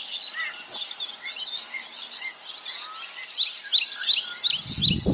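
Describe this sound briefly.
Many wild birds chirping and calling over one another in a dense chorus.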